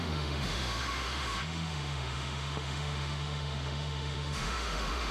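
Lucas Mill swing blade sawmill's engine running steadily at a constant pitch, with a hiss above it. The sound changes abruptly about two seconds in, again near five seconds, and just before the end, where the time-lapse is cut.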